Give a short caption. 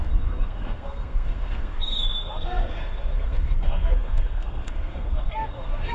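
Voices of players and onlookers calling and shouting across an open football pitch, over a steady low rumble of wind on the microphone.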